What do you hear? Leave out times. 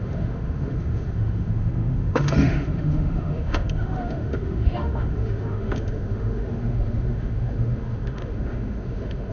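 Electric scooter rolling along a city sidewalk: a steady low rumble from its wheels on the pavement and wind.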